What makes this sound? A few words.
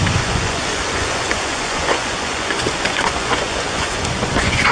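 wind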